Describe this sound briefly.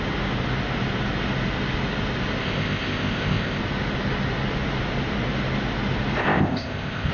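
Hino rollback tow truck's diesel engine running steadily, working the winch as a van is let down the tilted bed.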